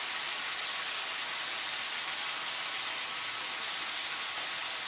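Pumpkin and potato curry sizzling steadily in oil in a frying pan, with a single knock near the end.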